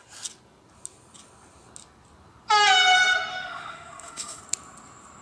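Horn of an approaching locomotive: one loud blast of about a second, dipping slightly in pitch as it starts, then tailing off.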